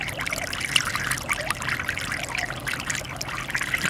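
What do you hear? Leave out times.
PoolSkim automatic pool surface skimmer, driven by the pool's return jet, splashing water steadily as it draws surface water and debris into its basket. The noise is louder here because a few large pieces of styrofoam are caught in the basket.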